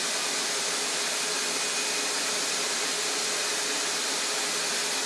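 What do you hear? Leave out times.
Vacuum cleaner running steadily: an even rushing noise at a constant level, with a steady hum and a faint high whine in it.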